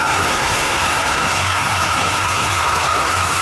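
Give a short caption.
A 327 small-block V8 idling steadily in a 1957 Chevrolet station wagon, with a steady high-pitched whine over the engine note.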